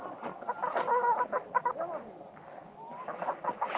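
Chickens clucking in quick, wavering calls, busiest in the first two seconds and again near the end: the agitated calling of hens confronting a snake.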